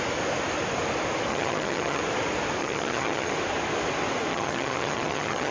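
Waterfall rushing steadily as it cascades down sloping rock slabs into a shallow pool.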